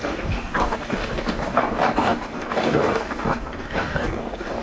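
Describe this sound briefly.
Enduro mountain bike descending a dry, stony trail: steady tyre noise over loose dirt and stones with constant rattling and knocks from the bike.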